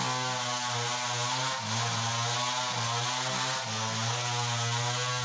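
Stihl 070 two-stroke chainsaw idling steadily, its note wavering slightly, with a few brief dips.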